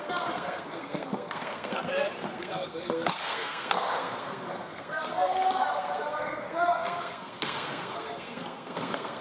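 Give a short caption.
Roller hockey play: sharp clacks and thuds of sticks, ball or puck and boards, scattered irregularly throughout, over a steady background of rink noise, with voices calling out now and then.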